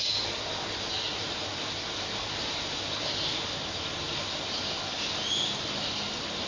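Steady rush of water from the aquarium's filtration, with a few short high chirps: one just after the start, others about three and five and a half seconds in, and one at the very end.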